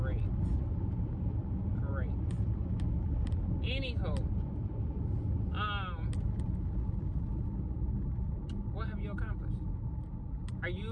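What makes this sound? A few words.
car interior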